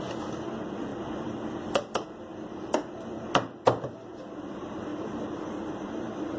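Five sharp clicks and knocks of kitchen utensils between about one and a half and three and a half seconds in, as the spatula is tapped on the steel cake pan and laid down on the mixing bowl, over a steady background hum.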